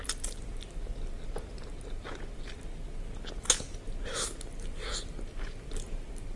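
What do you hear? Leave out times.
Close-up mouth sounds of a person eating instant noodles: slurping in mouthfuls of noodles and chewing, with scattered short wet smacks and clicks.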